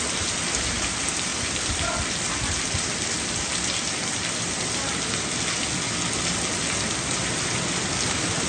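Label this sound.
rain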